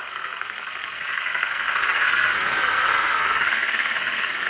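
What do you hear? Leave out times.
Harbor Freight Predator 6.5 hp single-cylinder engine on a longtail mud motor, running loud under throttle as it drives the boat.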